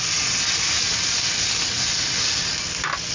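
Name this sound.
frying pan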